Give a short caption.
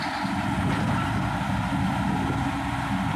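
Diesel engines of a Sonalika DI 750 III tractor and an XCMG XE80C excavator running together: a steady low rumble that swells and eases a little.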